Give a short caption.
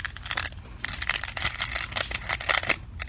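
Hands squishing and pulling white slime in a plastic tub, with plastic pony beads mixed into it: irregular crackling and tearing noises with many small clicks, coming in bursts with quieter gaps between.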